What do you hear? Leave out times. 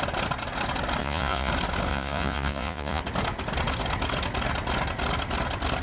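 Grumman F8F Bearcat's Pratt & Whitney R-2800 eighteen-cylinder radial engine idling just after start-up. It runs unevenly.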